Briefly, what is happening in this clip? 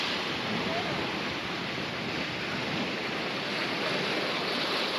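Sea surf breaking and washing over shoreline rocks.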